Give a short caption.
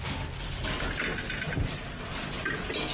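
Gloved hand dredging pieces of mahi mahi in dry flour in a stainless steel tray: irregular scraping and rustling, with sharp light knocks against the metal.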